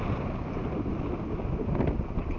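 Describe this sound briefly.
Strong wind buffeting the microphone in repeated gusts.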